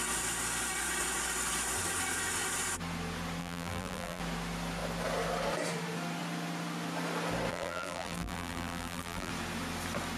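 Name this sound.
stand mixer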